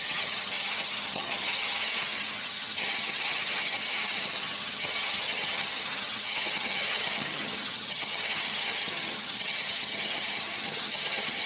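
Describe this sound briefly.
Arc gouging along a steel plate seam to cut a groove before welding.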